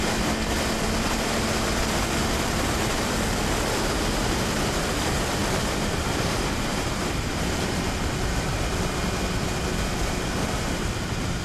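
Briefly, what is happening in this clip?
BMW S1000RR's inline-four engine running at highway speed under heavy wind rush.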